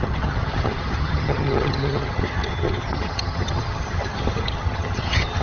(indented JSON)
{
  "title": "Promenade dans le Bois de Hal - A Walk in the Hallerbos - Promenade dans le Bois de Hal - A Walk in thé Hallerbos",
  "date": "2011-04-17 11:07:00",
  "description": "Promenade dans le Bois de Hal - A Walk in the Hallerbos.",
  "latitude": "50.71",
  "longitude": "4.27",
  "altitude": "116",
  "timezone": "Europe/Brussels"
}